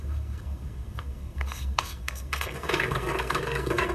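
A few faint sharp clicks from a drill bit being seated in a keyless drill chuck. About halfway through, a steady scratchy rattle sets in: a homemade hand-cranked drill's plywood gears turning as its bit bores into plywood.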